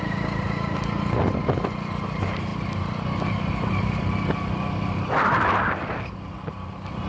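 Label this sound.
motorcycle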